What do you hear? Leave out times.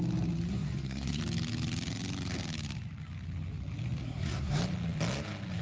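Several demolition derby car engines revving, their pitch rising and falling and overlapping.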